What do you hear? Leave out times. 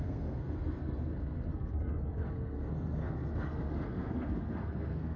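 Freight train's flatcars rolling past right beside the track: a loud, steady rumble of steel wheels on rail.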